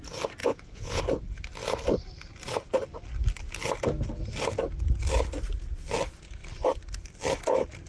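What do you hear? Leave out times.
Kitchen knife shredding cabbage on a wooden cutting board: a steady run of crisp crunching cuts, each ending in a knock of the blade on the board.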